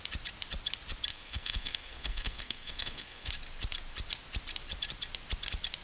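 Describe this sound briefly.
Barber's hair-cutting scissors snipping very fast right at a microphone.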